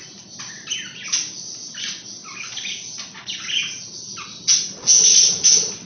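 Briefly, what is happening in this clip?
A flock of budgerigars chirping and chattering, many short high calls overlapping.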